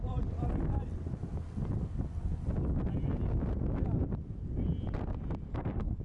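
Strong wind buffeting the microphone, a steady low rumble, with a few brief voice sounds.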